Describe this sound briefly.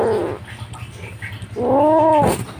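A young feral kitten crying with loud, repeated meows: about eight calls that rise and fall in pitch, several of them rough and drawn out. Sharp clicks come between the calls.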